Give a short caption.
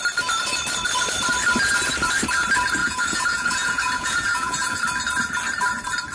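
A herd of goats passing close by, their neck bells clanking continuously.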